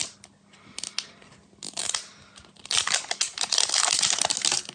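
A few light handling clicks, then from about two and a half seconds in, dense crinkling and tearing of the plastic wrap on a Mini Brands Foodie capsule ball as it is pulled open.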